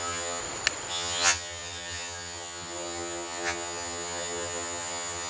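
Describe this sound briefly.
Insects droning on one steady high pitch.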